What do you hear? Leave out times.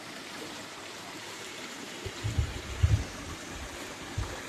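Stream water running steadily.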